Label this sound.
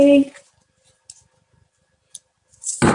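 flashcards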